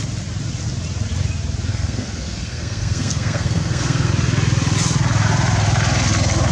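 A motor vehicle engine running, a low steady hum that grows louder through the second half.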